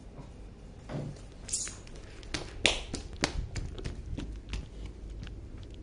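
Handling noise from a phone being moved around close to the floor: a low rumble with scattered light taps and clicks, a few sharper ones in the middle.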